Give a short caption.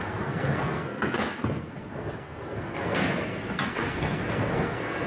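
Skateboard urethane wheels rolling on a wooden vert ramp, the rumble swelling and fading with each pass up and down the walls, broken by several sharp thuds of the board hitting the plywood on turns and landings. One of them is a backside air landing that comes down low on the transition.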